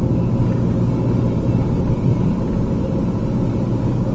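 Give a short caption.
Fiat Ducato van's 160 hp diesel engine and tyre noise heard from inside the cab while driving steadily at low speed.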